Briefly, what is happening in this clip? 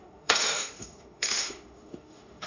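Metal measuring cup scraping and clinking against a stainless steel mixing bowl as flour is scooped and knocked out: two short scrapes.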